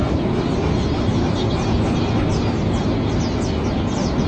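A bird calling a rapid series of short, high, down-slurred notes, starting about one and a half seconds in and coming thicker toward the end, over a steady low outdoor rumble.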